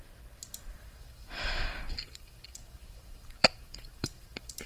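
Computer mouse clicks: a few scattered single clicks, with a breathy exhale about one and a half seconds in and a fainter one near the end.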